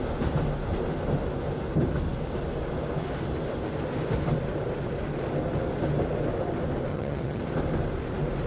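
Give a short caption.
Passenger train carriages running along the track: a steady wheel-on-rail rumble with a few sharp, irregular clacks as the wheels run over rail joints.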